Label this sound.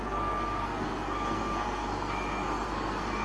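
back-up alarm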